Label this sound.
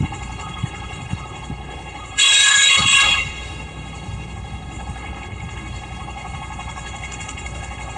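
train horn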